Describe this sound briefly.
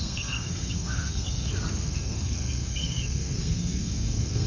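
Steady high-pitched chorus of insects trilling.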